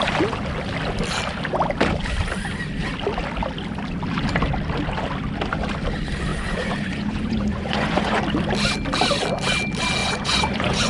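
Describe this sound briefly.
Water sloshing around a fishing kayak on the sea.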